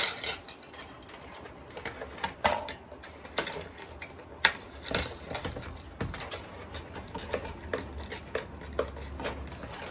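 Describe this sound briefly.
Hands handling a string of battery-operated lights and a foam-board box: irregular clicks, taps and rustling as the light wire is threaded through a small hole.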